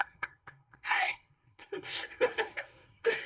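Women laughing in a string of short bursts, some high-pitched, with brief breathy gaps between.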